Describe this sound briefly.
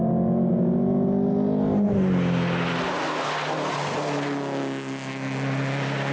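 Volvo 122S rally car's four-cylinder engine driven hard, its pitch climbing through the revs and dropping back at each gear change and lift of the throttle, several times over, with road and tyre noise beneath.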